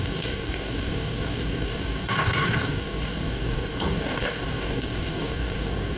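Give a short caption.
Food deep-frying in hot cooking oil: a steady sizzle with scattered small pops.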